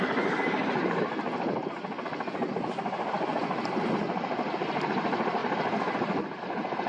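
Kamov coaxial-rotor helicopter hovering low over the sea while it draws water up through a hanging hose: a loud, steady rush of rotor chop and turbine noise mixed with the hiss of whipped-up spray, dipping slightly twice.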